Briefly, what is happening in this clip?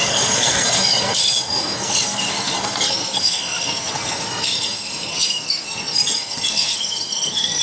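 Passenger cars rolling slowly past on steel wheels, with a steady rumble and the wheels squealing against the rails in thin high tones that come and go.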